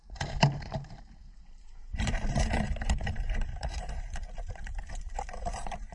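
Underwater noise picked up by a diver's camera: a muffled rush of water with crackling and knocks, louder from about two seconds in, as gloved hands grab a crab among the rocks.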